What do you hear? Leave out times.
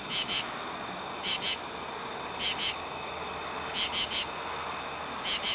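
Male common true katydid (Pterophylla camellifolia) calling for females.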